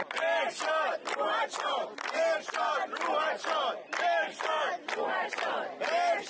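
Crowd chanting in unison, with rhythmic hand clapping about twice a second keeping the beat.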